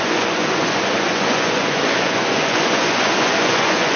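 Steady rushing of big whitewater in a Class 4 river rapid, a continuous even wash of breaking waves.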